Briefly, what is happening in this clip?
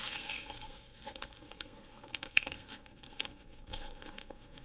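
LEGO 1x4 plastic plates being handled and pressed together.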